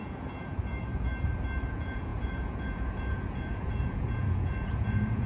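Railroad crossing warning bell ringing in a steady repeating rhythm as the gates lower. A low rumble of an approaching train builds underneath and grows louder over the last second or two.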